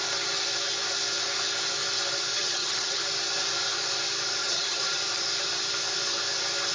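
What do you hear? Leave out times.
Refrigerant boiling off in the freezer evaporator of a running Borg Warner Norge refrigerator.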